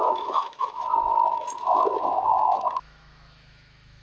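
Concrete mixer's turning drum tipped over a wheelbarrow, wet concrete pouring and scraping out of it in a loud, rushing, moaning noise. The noise cuts off suddenly about three seconds in, leaving only a low steady hum.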